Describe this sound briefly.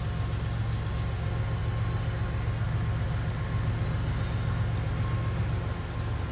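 Kansas City Southern diesel locomotives running steadily as they approach at the head of a container train, a low engine rumble throughout.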